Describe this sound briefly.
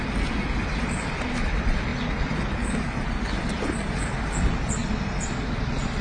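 Steady rushing of the fast-flowing Aare river, with a bird chirping repeatedly in short, high notes over it.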